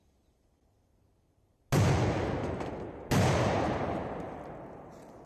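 Two Corsair 12 firecrackers exploding inside a washing machine, two sharp blasts about a second and a half apart, about one and a half seconds in. Each is followed by a long fading echo.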